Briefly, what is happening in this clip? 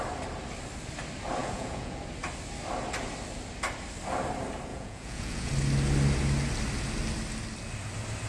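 A few sharp metallic knocks.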